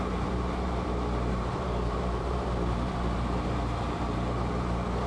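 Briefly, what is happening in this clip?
Cessna 172's piston engine and propeller heard from inside the cockpit, a steady loud drone with airflow noise.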